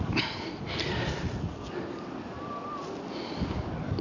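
Wind buffeting the camcorder microphone: a loud, uneven rumble that swells and drops in gusts, with faint voices mixed in.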